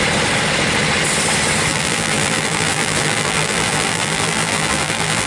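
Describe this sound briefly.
Band sawmill running steadily, its blade slicing lengthwise through a teak log, with an unbroken engine drone throughout.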